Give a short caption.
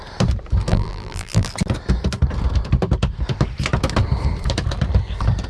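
Rapid, irregular clicks and knocks over a steady low rumble.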